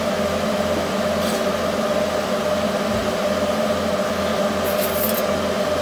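Steady hum of running shop machinery, with a low part that pulses evenly about three times a second, and a brief rustle about four and a half seconds in.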